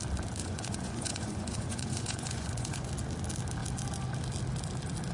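Broth boiling in a steel pot on a gas stove: a dense run of small irregular bubbling pops and crackles over a steady low hum.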